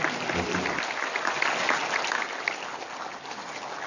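Audience applauding: dense, steady clapping that eases off slightly toward the end.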